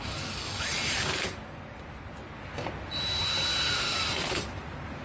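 DeWalt 20V MAX cordless drill/driver running in two short bursts, driving the screws of a power cord's clamp, its whine rising in pitch as each goes. Each burst ends in a few sharp clicks as the screw seats.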